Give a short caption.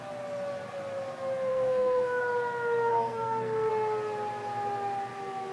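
Outdoor tornado warning siren, its single tone sliding slowly and steadily lower as the siren winds down.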